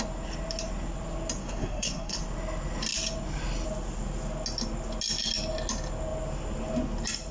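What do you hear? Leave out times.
Metal spanner clicking and clinking against the hub screw of a treadle sewing machine's flywheel in irregular sharp ticks as the screw is worked loose to take out the worn bearing.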